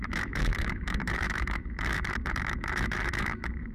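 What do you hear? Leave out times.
Loud, steady wind and rolling noise on the microphone of a camera riding a mountain bike along a dirt-and-gravel track, cutting in and out many times.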